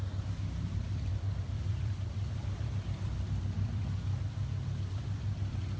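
Powerboat engine running steadily at speed, a deep steady drone, with water rushing and churning in the wake.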